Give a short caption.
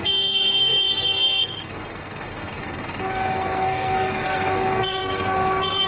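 Tractor engines running as the tractors pass slowly, with horns honking repeatedly in long steady blasts at several different pitches.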